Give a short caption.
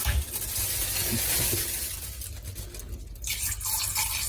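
Kitchen tap running into a glass bowl in a stainless steel sink while raw chicken breasts are rinsed and rubbed by gloved hands.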